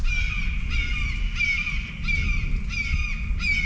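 Hawks calling overhead: a series of short, high-pitched calls repeated roughly twice a second.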